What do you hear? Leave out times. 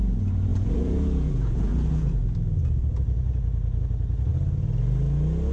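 Side-by-side UTV engine heard from the cab, pitch rising and falling repeatedly as the throttle is worked over a rocky, rutted trail.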